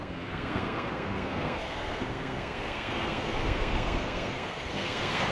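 Surf washing onto the shore, swelling and easing, with wind buffeting the microphone.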